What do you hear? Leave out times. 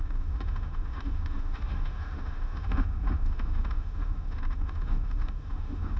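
Suzuki Jimny driving on a dirt road: a steady low rumble of engine and tyres, with frequent small irregular knocks and rattles from the rough surface.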